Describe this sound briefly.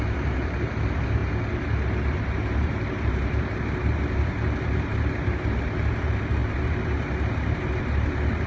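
KiHa 75 diesel railcar's engine idling steadily, with a low even throb.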